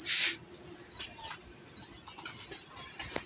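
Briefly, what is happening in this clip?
Crickets chirping in a continuous high, rapidly pulsing trill, with scattered faint clicks and knocks.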